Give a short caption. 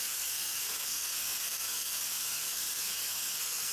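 A one-inch strand of potassium nitrate and sugar rocket candy (plain propellant, no catalyst) burning with a steady, loud hiss as it jets flame and smoke.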